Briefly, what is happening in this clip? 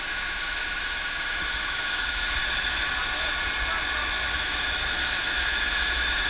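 Helicopter in flight heard from on board: a high, steady turbine whine over a deep, even rotor rumble.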